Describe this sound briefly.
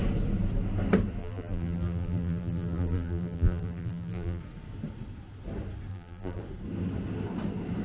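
Sunrise Izumo sleeper train running, heard from inside the carriage as a steady low rumble, with scattered sharp clicks and knocks from a compartment door and its latch.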